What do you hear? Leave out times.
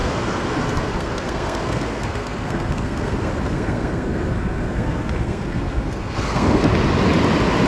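Small surf waves breaking and washing up a shallow beach, with wind rumbling on the microphone; the noise shifts abruptly a few times.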